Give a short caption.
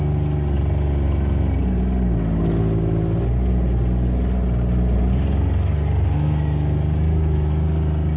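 Off-road utility vehicle's engine running under load, heard from inside the cab.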